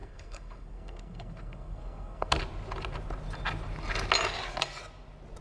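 Hands unclipping the holding clips and lifting a thin engraved wood sheet off a 3D printer's bed: scattered clicks, knocks and scrapes. There is a sharp click about two and a half seconds in and a cluster of clicks about four seconds in.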